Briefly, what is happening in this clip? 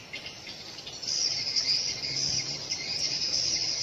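Chorus of shrilling insects.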